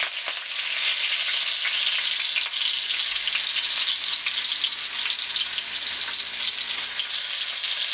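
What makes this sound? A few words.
frying garlic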